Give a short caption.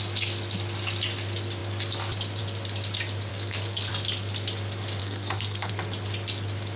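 Breadcrumb-coated chicken and potato kababs frying in hot oil over a medium flame: a steady crackling sizzle of many tiny pops, over a low steady hum.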